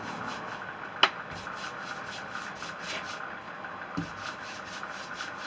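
Briwax being rubbed by hand into a stripped pine door: a series of soft rubbing strokes. A single sharp click about a second in, and a dull thump a few seconds later.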